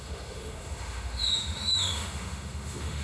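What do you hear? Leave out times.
Meat cleaver chopping raw chicken on a wooden stump block.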